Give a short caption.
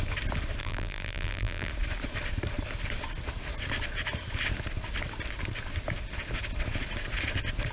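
Wind buffeting the microphone during a bicycle ride, a steady low rumble with scattered light clicks and taps over it.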